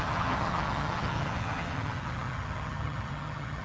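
Steady low rumble and hiss of outdoor background noise, a little louder between one and two seconds in.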